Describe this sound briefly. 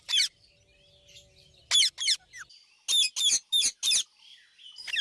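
Indian ringneck parakeets giving short, high calls in quick groups of two to four.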